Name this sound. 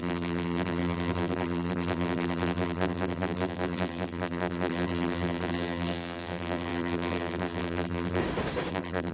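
freight train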